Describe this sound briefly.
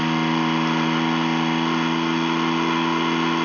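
Electric desoldering gun's built-in vacuum pump running in three bursts, sucking molten solder off a mouse micro switch's pins to free the switch.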